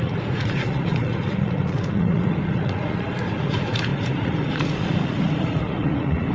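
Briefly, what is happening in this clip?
Scattered light plastic clicks and taps from handling an opened USB numeric keypad, its case and keys knocking as it is turned over, over a steady low background rumble.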